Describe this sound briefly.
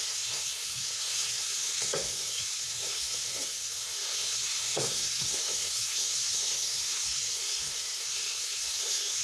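Chopped onions and garlic sizzling steadily in hot oil in a pot, stirred with a spatula that knocks against the pan a couple of times.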